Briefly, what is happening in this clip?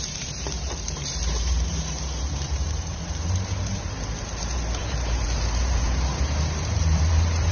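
Yellow croaker fish sizzling over a charcoal fire in a wire grilling basket, with a steady hiss and fine crackling from the hot coals.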